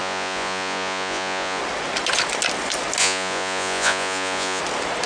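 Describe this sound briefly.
Crampon front points kicking into hard ice.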